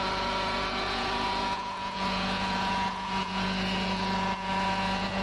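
A motor running loud and steady at one pitch, starting to wind down with falling pitch at the very end.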